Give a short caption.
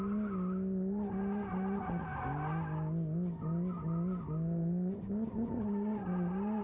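A car engine revving up and down over and over as the throttle is worked through drifts.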